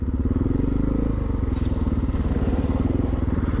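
Dual-sport motorcycle engine running steadily under way on a gravel road, heard from the rider's own bike, with a brief hiss just under two seconds in.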